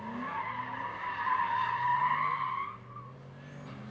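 Dodge Dakota pickup's tyres squealing loudly as it corners hard, with its engine running underneath. The squeal cuts off about three seconds in, leaving the engine note.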